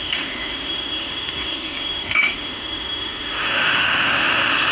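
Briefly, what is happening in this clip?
Canister gas stove burner hissing steadily.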